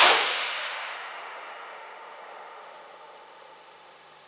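A single rifle shot from a scoped, bipod-mounted rifle, with a sudden sharp crack just after the start, then a long echo that fades away over about four seconds.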